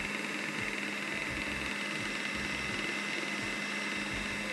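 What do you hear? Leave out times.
Electric food processor motor running steadily as its blade cuts butter into flour for pastry dough.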